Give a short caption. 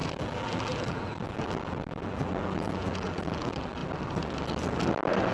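A car driving on a rain-wet road, heard from inside the cabin: steady engine hum and tyre hiss on the wet tarmac.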